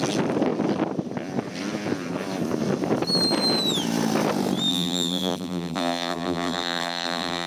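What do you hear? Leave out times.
Small-bore motocross bikes racing, engines revving hard and dropping off repeatedly as riders work through the jumps and turns.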